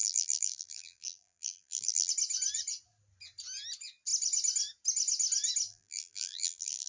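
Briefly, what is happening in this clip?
Bird-lure recording of sogok ontong sunbirds calling excitedly: dense, rapid, high-pitched twittering and trills with short rising chirps, broken by a few brief pauses. It is an agitated 'ribut' lure call, played to draw sunbirds in for trapping.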